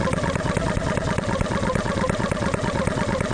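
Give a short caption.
Retrol HM01 four-stroke model petrol engine running with a fast, even mechanical beat.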